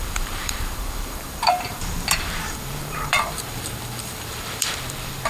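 Small dry twigs being dropped one at a time into a folding metal box stove, each landing as a light click or clink against the metal walls and grate. There are about six in all, spaced irregularly, and the sharpest comes near the end.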